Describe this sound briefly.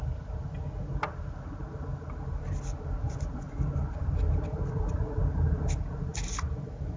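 Low, steady rumble of a car's engine and tyres heard from inside the cabin while driving slowly, with a few scattered light clicks and ticks.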